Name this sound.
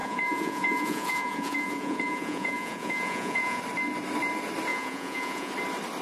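level crossing alarm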